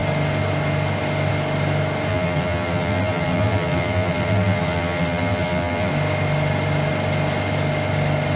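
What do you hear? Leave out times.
A 10-ton-per-day flake ice machine with a GEA Bock piston compressor running: an even, steady machine hum with a thin constant high tone above it.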